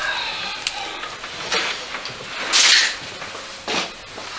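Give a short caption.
Small objects being handled at a table: rustling, a short sliding scrape and a louder swish.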